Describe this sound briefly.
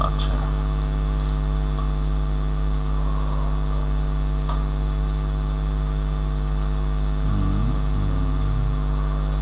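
Steady electrical mains hum with many overtones, picked up in the recording's microphone signal.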